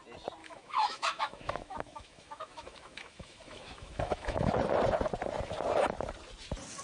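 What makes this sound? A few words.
rooster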